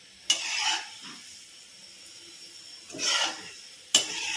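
Gulab jamun dough balls slipped into hot ghee in an iron kadai, each setting off a short burst of sizzling: three bursts, about half a second in, around three seconds in and just after four seconds, the last starting sharply.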